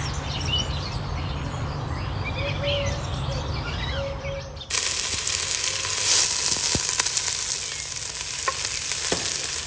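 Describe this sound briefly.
Chopped leeks and carrots sizzling as they sauté in hot oil in a soup pot.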